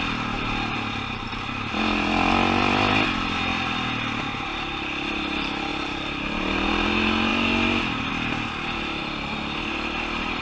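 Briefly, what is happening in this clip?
KTM 525 XC-W dirt bike's single-cylinder four-stroke engine under way, revving up and easing off over and over as the rider works the throttle and gears.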